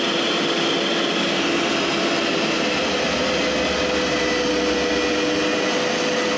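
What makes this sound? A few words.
magnetic drill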